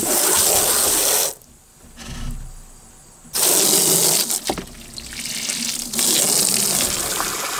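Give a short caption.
Water spraying from a garden-hose spray nozzle into a black rubber tub.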